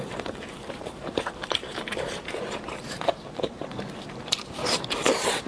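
Plastic-gloved hands tearing apart a whole steamed chicken on aluminium foil: wet squelching and ripping of skin and meat mixed with the foil crinkling, in many small clicks and crackles, with a louder rustling stretch near the end.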